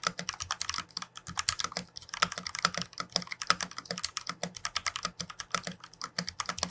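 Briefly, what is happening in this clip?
Fast, continuous typing on a modded Royal Kludge RK84 75% mechanical keyboard: a rapid stream of key clacks with a few brief pauses.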